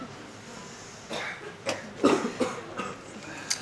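A person coughing: a run of short, sudden coughs, the loudest a little past halfway.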